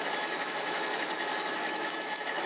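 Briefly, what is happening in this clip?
7.5-inch gauge ride-on box cab locomotive running along the track: a steady mechanical whir from its drive and wheels, with a faint whine that shifts slightly in pitch.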